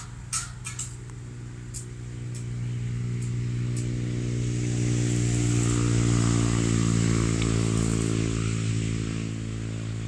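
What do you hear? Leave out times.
A motor vehicle passes on the road.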